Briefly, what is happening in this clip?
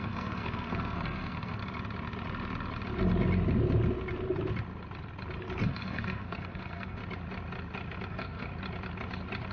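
Boat motor being pull-started.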